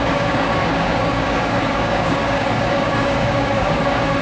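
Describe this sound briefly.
Steady mechanical hum with several steady tones running unchanged throughout.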